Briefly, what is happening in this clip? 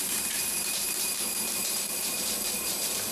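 Silica gel desiccant beads pouring from a metal can into a glass tumbler.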